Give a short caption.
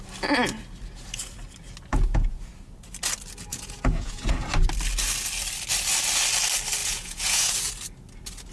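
Close-up sounds of handling takeout food. There are a few dull thumps.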